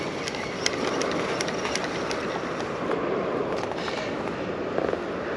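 Gentle sea water lapping, with scattered small clicks and splashes over a steady outdoor hiss.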